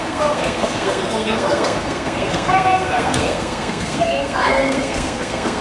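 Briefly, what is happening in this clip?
Indistinct voices of people talking in a busy station.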